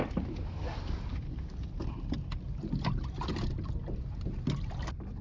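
Scattered knocks and clicks of gear being handled in a small fishing boat, over a steady low rumble of wind and water.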